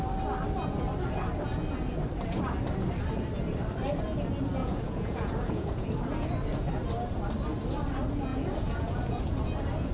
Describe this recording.
Waiting for a flight at gate D16 of the Hartsfield-Jackson Atlanta International Airport. You can hear all the typical airport sounds: lots of people walking back and forth, rolling suitcases, and various PA announcements from the surrounding gates. This audio was captured with a special application that allows the user to disable all noise reduction and processing on the stock microphones of various android devices. The device used to capture the audio was a Moto G7 Play, and the resulting audio is surprisingly clear and lifelike. EQ was done in post to reduce some treble frequencies.